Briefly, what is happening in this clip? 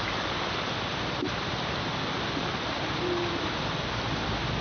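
Steady rain falling, an even hiss throughout.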